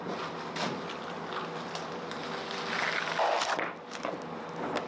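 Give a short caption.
A rubber mallet knocks the mould walls off a cured epoxy resin pour, with irregular sharp knocks and cracks as the epoxy and tape edges break free. A few longer ripping noises come as the taped mould sides are pulled away.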